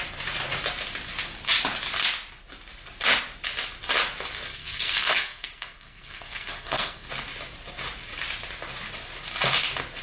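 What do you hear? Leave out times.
Plastic bubble wrap crinkling and rustling on and off as it is pulled and unwound from a bottle by hand.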